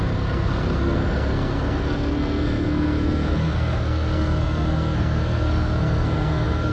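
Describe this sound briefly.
Ducati Monster 821 with an Akrapovic exhaust: its 821 cc L-twin engine runs while the bike is ridden, with wind noise over the microphone.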